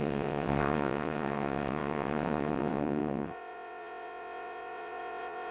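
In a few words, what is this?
car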